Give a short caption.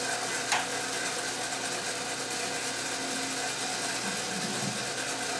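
Metal lathe running steadily.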